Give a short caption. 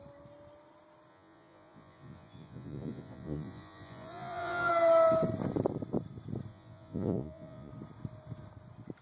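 Brushless electric motor and 6x4 propeller of a small RC delta wing whining in flight.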